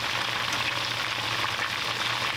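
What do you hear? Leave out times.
Flour-coated chicken pieces deep-frying in a pot of hot oil, a steady sizzle and bubbling crackle.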